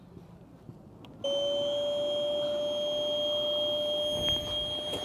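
Electric air pump switching on with a click about a second in, then running steadily with a high whine over its motor hum as it pumps air into an inflatable air tent through a hose.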